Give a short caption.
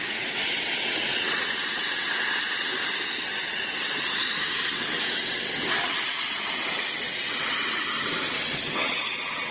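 15-inch-gauge steam locomotive 'John of Gaunt' pulling away with steam hissing from low at the front of the engine, typical of open cylinder drain cocks.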